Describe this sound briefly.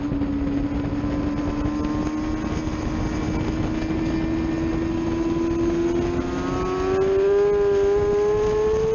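Onboard sound of a sport motorcycle's engine at track speed over steady wind rush.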